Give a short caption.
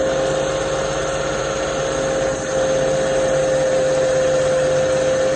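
Generator's carburetted gasoline engine running at a constant speed, with a steady high hum over the engine noise.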